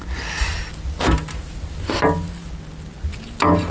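Four sharp slaps at uneven intervals: cooked Kerala parottas being hand-clapped and crushed on a steel plate to open up their flaky layers.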